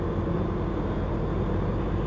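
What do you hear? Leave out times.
Steady low background rumble with no distinct events.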